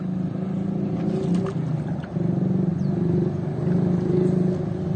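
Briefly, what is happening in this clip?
Small boat motor running with a steady hum.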